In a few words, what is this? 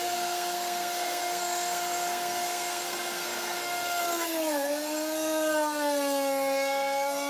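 router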